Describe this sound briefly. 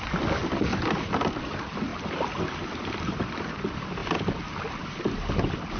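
Kayak moving through choppy lake water: water splashing and lapping against the hull, with wind buffeting the microphone. A few short knocks come and go, as from gear or the camera mount being handled.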